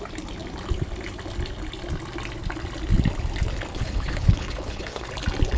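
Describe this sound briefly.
Stone dolphin fountain's jet of water splashing steadily into a garden pond. Occasional low thumps.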